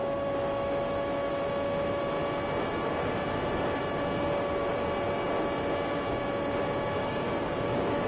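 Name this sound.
model aircraft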